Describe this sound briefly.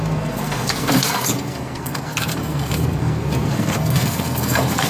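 Steady engine drone heard from inside a 4x4's cabin as it crawls along a rough, snowy off-road track, with frequent rattles and clinks from loose items and the body jolting over the ruts.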